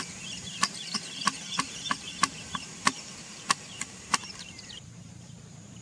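A quick, irregular run of about a dozen sharp knocks, which stops about four seconds in. Underneath are faint bird chirps and a steady high insect drone.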